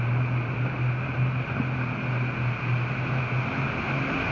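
Motorboat engine running steadily under way, a low hum over the rushing churn of its wake.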